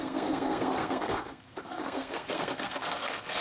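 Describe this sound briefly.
Toilet brush scrubbing the inside of a porcelain toilet bowl through foamy cleaner suds and water.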